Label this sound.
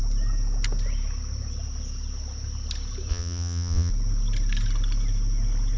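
rumble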